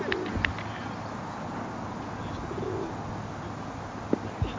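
Pigeon cooing faintly over quiet outdoor ambience, with a few light clicks and one sharp click near the end.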